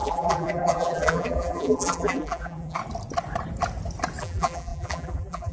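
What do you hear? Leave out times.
Miniature metal hand water pump being worked by its handle: a quick run of small metal clicks and knocks from the handle and plunger, with water gurgling and splashing from the spout into a dish.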